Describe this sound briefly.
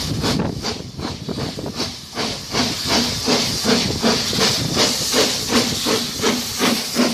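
BR Standard Class 4MT 4-6-0 steam locomotive No. 75078 passing under steam.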